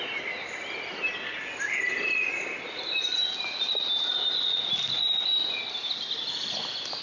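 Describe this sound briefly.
Wild birds calling over a faint outdoor hiss: scattered short chirps and whistles.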